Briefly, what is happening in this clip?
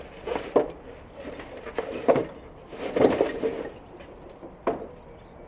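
Lumps of charcoal knocking and clattering into a steel barbecue grill from a sack: a few separate knocks.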